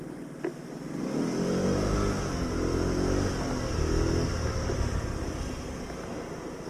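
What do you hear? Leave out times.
Motorbike engine ridden at low speed: it revs up and eases off a couple of times.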